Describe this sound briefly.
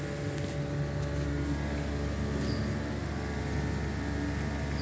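Steady electrical and mechanical hum of a running sewage-pump installation and its star-delta motor control panel, unchanging throughout.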